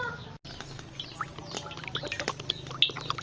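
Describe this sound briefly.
Frogs deep-frying in hot oil in a wok.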